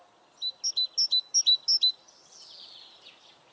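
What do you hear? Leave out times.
Songbirds singing.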